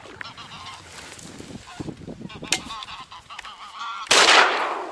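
Wild geese honking in flight, several short calls, then a single loud shotgun shot about four seconds in that dies away over half a second.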